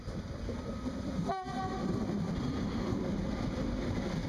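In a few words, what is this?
freight train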